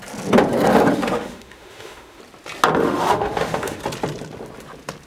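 A sheet-metal pickup truck hood scraping and flexing as it is lifted and set onto wooden sawhorses. There are two loud bouts, one about half a second in and one just under three seconds in, each starting with a knock.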